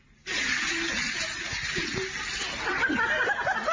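Laughter over a steady hiss that starts about half a second in.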